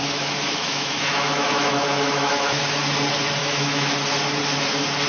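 E-2C Hawkeye's twin turboprop engines running at a steady pitch with the propellers turning while the plane stands on the flight deck: a continuous propeller drone with a low hum and a hiss.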